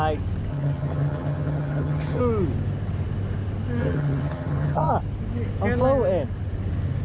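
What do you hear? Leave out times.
Hot tub's pump motor running with a steady low hum under the churning of the jets.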